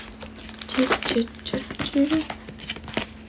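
Close rustling and crinkling handling noise right at the microphone, in many short scrapes, with a few quiet murmured syllables in the middle, over a faint steady hum.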